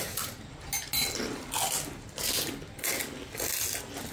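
Table sounds of a family eating panipuri. A sharp click about a second in is the loudest sound, and several short crunches follow as the crisp puri shells are bitten, over faint clinks of spoons on bowls.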